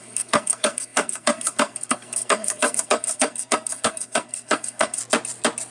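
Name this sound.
brake lever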